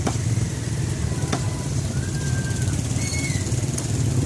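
Busy street ambience under a steady low engine rumble, with two sharp knocks in the first couple of seconds and a short high-pitched tone near the middle.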